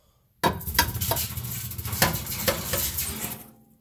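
Metal scraping and clinking in a fireplace from a hand-held fireplace tool, with many sharp clicks over about three seconds, dying away near the end.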